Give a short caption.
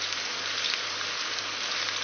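Sliced garlic and ginger sizzling in hot oil in a nonstick wok, a steady crackle, with a few light clicks as a spatula stirs them.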